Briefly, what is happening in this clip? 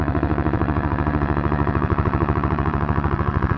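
Scout T-12 minitractor engine running steadily while it drives a rear rotary tiller through garden soil.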